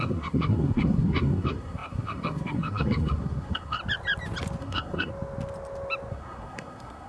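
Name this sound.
birds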